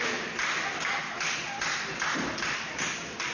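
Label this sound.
thuds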